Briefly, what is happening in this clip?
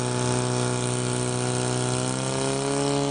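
A motor running with a steady, even hum.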